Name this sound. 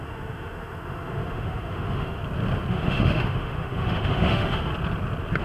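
scooter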